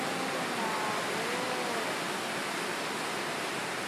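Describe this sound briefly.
Ocean surf breaking on the rocks at the foot of a sea cliff, heard from above as a steady, unbroken wash of noise.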